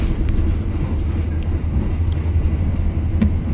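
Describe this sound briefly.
Steady low rumble of a moving passenger train carriage running along the track, heard from inside the car.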